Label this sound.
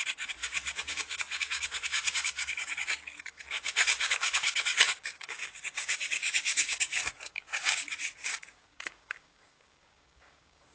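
rubbing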